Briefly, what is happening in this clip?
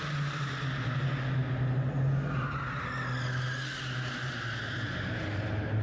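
Nissan 200SX drift car held at high revs through long slides, the engine's pitch wavering up and down with the throttle while the tyres squeal in waves.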